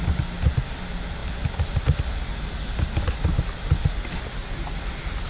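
Typing on a computer keyboard: a quick, irregular run of key clicks that stops a little past the middle, over a steady low hum.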